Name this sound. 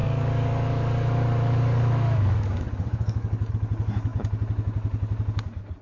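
ATV engine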